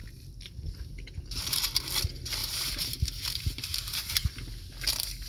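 A person chewing a mouthful of breakfast burrito close to the microphone. The chewing starts about one and a half seconds in, with irregular small clicks and crackles.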